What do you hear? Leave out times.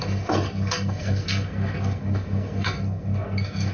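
Knife and carving fork working through a turkey crown on a wooden chopping board, giving a few sharp clicks as metal meets the board and a plate.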